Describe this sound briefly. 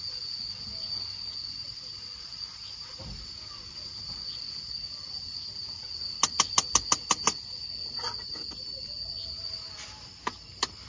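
Crickets trilling steadily on one high, unbroken note.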